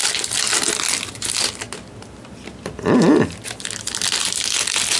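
Plastic wrappers of trading-card packs crinkling and rustling as they are handled, in two spells with a short lull between them.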